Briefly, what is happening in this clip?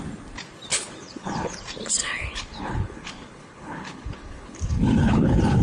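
Lions growling over a buffalo kill.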